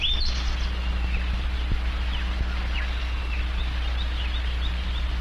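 Small birds chirping: short high chirps and quick rising and falling notes, busiest in the first half-second and scattered after, over a steady low hum.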